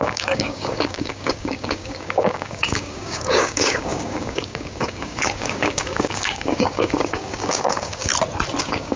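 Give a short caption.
Close-miked chewing of a chewy, cocoa-dusted mochi-like pastry with a thick chocolate filling: wet mouth sounds with many small, irregular clicks and crackles.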